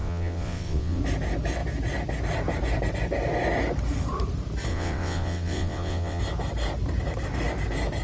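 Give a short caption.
Felt-tip marker drawing on paper: faint, short scratchy strokes as the tip goes over lines.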